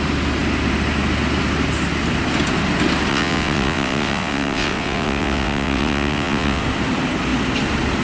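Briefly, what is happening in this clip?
Heavy diesel dump truck engines running.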